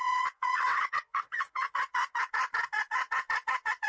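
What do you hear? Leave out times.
A junglefowl hen calling: one drawn-out note that rises in pitch.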